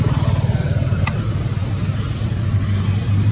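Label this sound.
engine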